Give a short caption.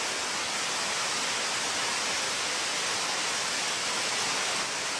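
A steady hiss of noise, even and unbroken.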